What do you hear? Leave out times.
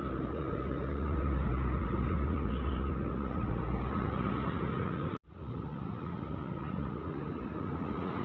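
Heavy trucks passing close on a road: diesel engine drone and tyre noise, swelling as each truck goes by, the last a container tractor-trailer.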